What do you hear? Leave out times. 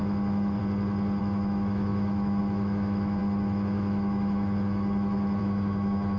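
Mosquito XE285 ultralight helicopter running steadily on the ground, its engine and turning rotor holding one constant speed with a strong steady hum.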